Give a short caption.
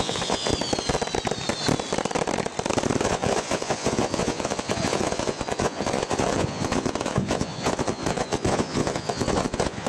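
Fireworks display: a rapid, continuous barrage of bangs and crackling from bursting aerial shells.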